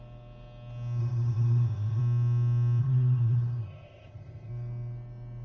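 Electric hair clipper running with a steady low buzz. It gets louder for a couple of seconds from about a second in, then eases off.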